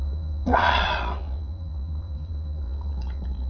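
A sharp breathy exhale, the satisfied 'ahh' after a swallow of beer, comes about half a second in and dies away in under a second. A steady low electrical hum runs underneath throughout.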